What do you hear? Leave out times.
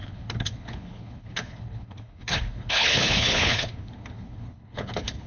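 Cordless drill-driver backing out the screws of a car's interior door handle trim, running in short spurts.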